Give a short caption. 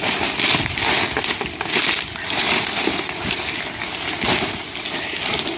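Footsteps through dry leaf litter and undergrowth, with leaves and fronds rustling and crackling irregularly against the legs and camera.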